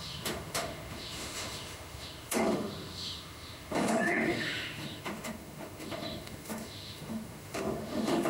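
J-clip pliers crimping clips onto a welded-wire cage door, with metal clicking against the mesh: a few sharp clicks, the two loudest about two and three and a half seconds in. Faint bird chirps sound behind them.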